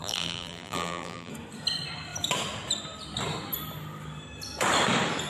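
Badminton rally: rackets strike the shuttlecock in a string of sharp hits, roughly once a second, with sports shoes squeaking on the court between them. The hardest hit comes about four and a half seconds in and rings on in the hall.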